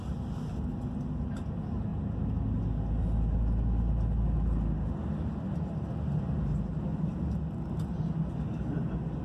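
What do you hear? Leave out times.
Airport ramp bus driving across the apron, heard from inside the cabin.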